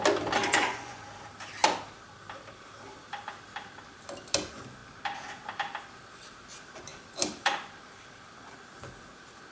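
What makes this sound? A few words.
sewing machine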